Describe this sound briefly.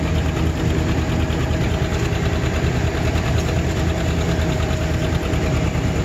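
John Deere 630's two-cylinder engine running steadily under load, pulling a finish mower, heard close to its upright exhaust stack.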